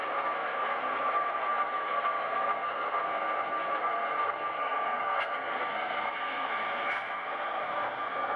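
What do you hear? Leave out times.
HO scale model diesel locomotive's onboard sound running steadily: an engine drone with a constant whine. A few light clicks break through it.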